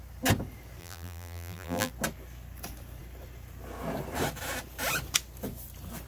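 A heavy lithium battery being shifted and tipped in a metal battery box: a sharp knock about half a second in, a few lighter knocks, then a stretch of scraping and rubbing and a short click near the end, over a steady low hum.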